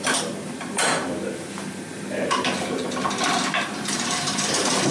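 Hand-cranked pasta machine at work: a sharp click about half a second in, then a run of small clicks and a metallic rattle as the crank turns the rollers and gears.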